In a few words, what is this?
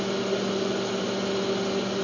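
microwave oven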